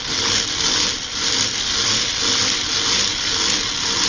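Black & Decker 2.4-volt cordless screwdriver's gearhead motor and gear train whirring as it is hand-cranked at a steady rate, back-driven as a DC generator. The sound rises and falls with each turn of the crank.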